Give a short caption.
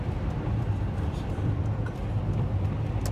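Steady road noise heard from inside a moving car: a continuous low rumble of tyres and engine on a snow-covered, slushy highway, with a couple of light ticks.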